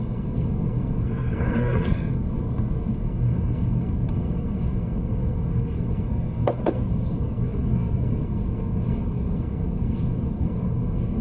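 Steady low background hum and rumble, with two sharp clicks close together about six and a half seconds in.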